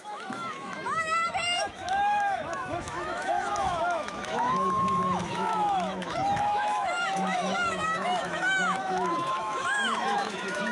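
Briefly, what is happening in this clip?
Spectators at a track race shouting and cheering runners on, many voices calling out at once and overlapping.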